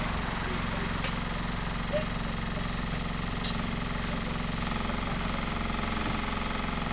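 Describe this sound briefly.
Bus engine and road noise heard from inside the cabin of a moving bus: a steady low drone.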